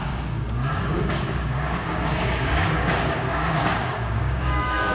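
Car engines running in a ferry's enclosed car deck, a steady low rumble whose pitch rises and falls a little, with a few hissy swells.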